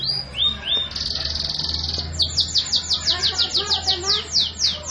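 Domestic canary singing: a couple of rising notes, a buzzy trill lasting about a second, then a fast run of repeated downward-sweeping whistles, about six a second.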